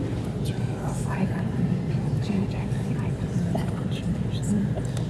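Soft whispered or murmured talk over low room hum, with a few faint clicks and rustles.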